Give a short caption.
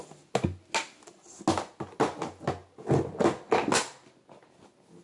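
Plastic parts of an upright vacuum cleaner being handled with the motor off.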